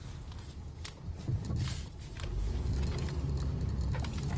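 Road rumble inside the cabin of a 2010 Acura MDX driving over potholes, with several short knocks, the loudest about one to one and a half seconds in. This is the suspension knocking over the holes, which the mechanic puts down to worn sway bar links rather than the shocks.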